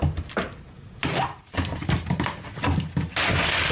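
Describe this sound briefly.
A cardboard shipping box being opened with a box cutter.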